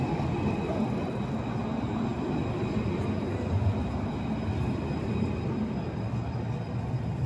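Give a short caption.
Citadis low-floor tram passing close by on a curve: a steady rumble of steel wheels on rail, with a faint high-pitched ringing tone above it.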